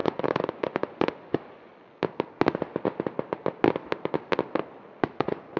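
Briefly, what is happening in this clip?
Aerial firework shells bursting in a rapid barrage, many sharp bangs close together.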